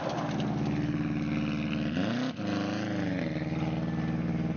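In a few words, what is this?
rally car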